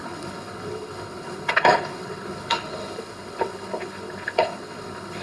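Glass mixing bowl clinking and knocking against a stone surface as it is handled and moved: a handful of sharp clicks, the loudest about one and a half seconds in, then four lighter ones.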